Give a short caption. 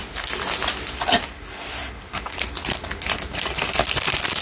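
Thin clear plastic bag crinkling and rustling as it is handled, in uneven bursts.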